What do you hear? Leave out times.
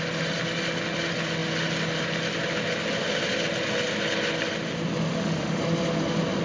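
John Deere 9600i self-propelled forage harvester running under load as it chops standing corn.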